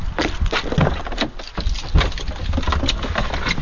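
A campervan's cab door handle and latch being worked and the door opened, a string of sharp clicks and knocks over a steady low rumble.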